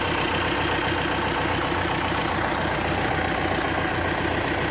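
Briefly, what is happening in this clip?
John Deere 120C excavator's diesel engine idling steadily, heard close up with the engine compartment open.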